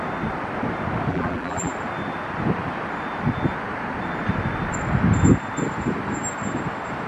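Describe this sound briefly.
Otis hydraulic elevator in a parking garage arriving and opening its doors.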